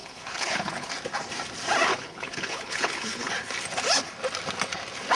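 A zippered fabric bag being opened and rummaged through: several short zipper pulls and rustles of the bag and its contents.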